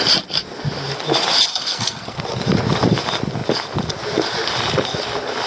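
Irregular scuffs, taps and scrapes of boots and hands on rock as a climber scrambles up a rocky ridge, close to the microphone.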